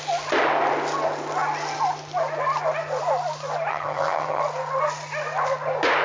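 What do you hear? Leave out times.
A pack of hunting hounds baying and barking without pause on wild boar.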